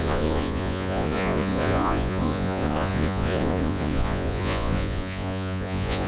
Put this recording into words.
Berlin Kladow, weekend tourist's place preferably approached by the public transport ferry boat from Wannsee station, walk over Christmas market, singers, voices, market ambience, (Sony PCM D50, OKM2)